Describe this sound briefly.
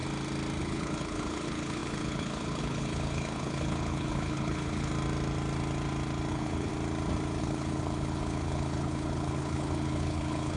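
Skip-loader truck's engine running steadily, driving the hydraulics as the skip-lift arms swing loaded bulk bags onto the deck.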